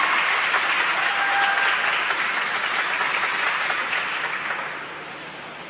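Audience applauding, fading away about four and a half seconds in.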